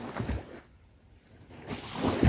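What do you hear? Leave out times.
Surf washing onto the beach in swells.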